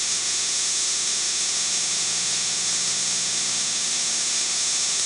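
Steady hiss and low electrical hum from an old off-air recording, with no programme sound over it.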